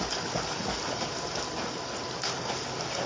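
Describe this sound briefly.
Steady rush and splash of pool water from jets spraying out of the pool wall.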